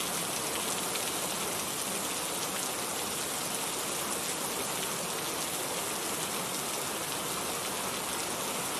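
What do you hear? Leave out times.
Steady rain falling, an even, unbroken hiss.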